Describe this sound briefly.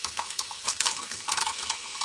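K'nex ball machine running: motor-driven lifts whirring steadily while plastic balls click and clatter along the plastic tracks and track pieces.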